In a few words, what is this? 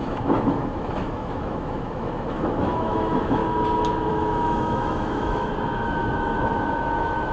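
electric train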